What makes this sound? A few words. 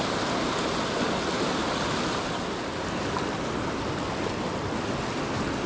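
river rapids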